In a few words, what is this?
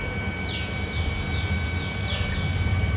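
bird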